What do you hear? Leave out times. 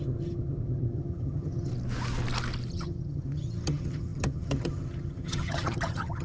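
Steady low hum of a kayak's electric motor.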